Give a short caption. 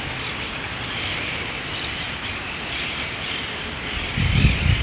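Outdoor riverbank ambience: a steady high-pitched chorus of wildlife.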